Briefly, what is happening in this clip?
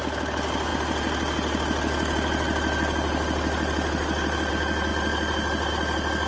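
2012 Detroit Diesel DD15 14.8-litre inline-six diesel engine idling steadily on a run stand, with a steady high whine over the diesel clatter.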